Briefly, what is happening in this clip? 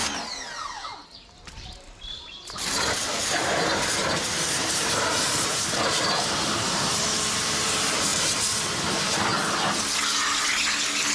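Ingco 1400W electric pressure washer spraying a plastic wheel cover: a loud hiss of the jet over the pump motor's steady hum.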